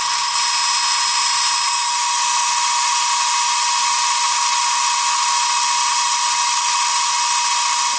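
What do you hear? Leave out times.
Metal lathe turning brass stock, a steady high whine over the hiss of the cut.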